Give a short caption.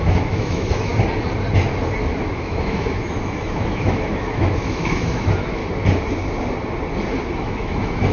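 Indian Railways passenger coaches of a departing train rolling past: a steady rumble with the wheels clattering over the rail joints, and a thin steady high squeal from the wheels.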